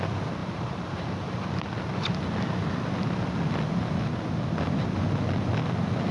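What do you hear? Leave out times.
Distant airplane engine rumble overhead, low and steady, slowly growing louder as the plane nears.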